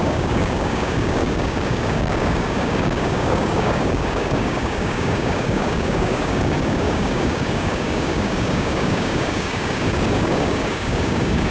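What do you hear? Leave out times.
Wind rushing over the microphone, held out of the window of a moving train, with the train's running noise under it.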